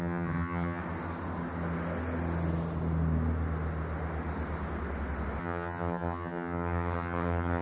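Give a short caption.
Road traffic.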